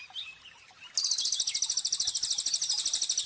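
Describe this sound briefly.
Songbird master recording of harsh, rapid trills ('tembakan kasar').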